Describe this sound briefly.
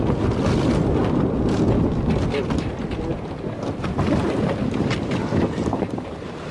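Wind buffeting the microphone and water rushing along the hull of an Islander 26 sailboat sailing fast in a strong breeze, with a few short knocks from the deck and rigging.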